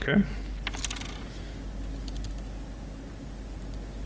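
Light typing on a laptop keyboard: a few scattered soft keystrokes, after a short loud vocal sound at the very start.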